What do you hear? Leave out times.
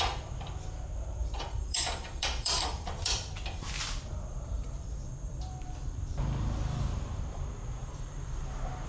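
Scattered metallic clicks and clinks of bolts, hand tools and a steel motorcycle rear luggage rack being fitted, irregular.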